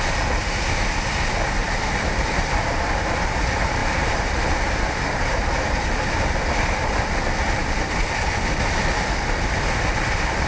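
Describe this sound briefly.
Kawasaki ZX-10R inline-four motorcycle riding at a steady speed: engine running under the rush of wind on the helmet microphone, loud and even throughout.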